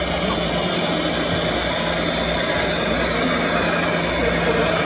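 Radio-controlled semi truck driving slowly, with a steady low engine-like hum under the hall's even background noise.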